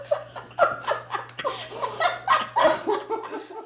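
A man laughing hard in a long run of quick bursts: his trademark laugh.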